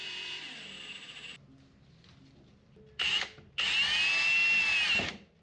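Handheld drill boring a small pilot hole through a steam tube block-off plate held in a vise: a run of about a second and a half, a quieter gap, then a short burst and a longer, louder run whose whine bends slightly in pitch as the bit cuts.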